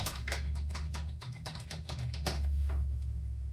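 Typing on a computer keyboard: a quick, uneven run of keystrokes. A low steady hum sits underneath for most of it.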